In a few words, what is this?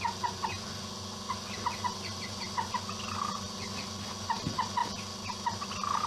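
chicken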